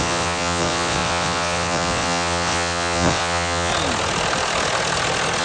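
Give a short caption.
Old tractor engine running steadily at low speed as the tractor is driven around slowly.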